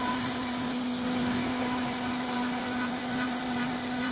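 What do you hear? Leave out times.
CNC wood router spindle running at high speed as the bit cuts wood, a steady hum over a continuous hiss of cutting.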